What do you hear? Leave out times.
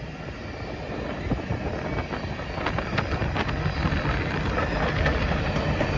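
Freight train's covered hopper cars rolling past.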